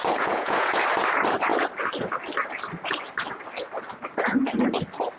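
Audience applauding: it starts suddenly, is loudest for the first two seconds, then thins to scattered claps near the end.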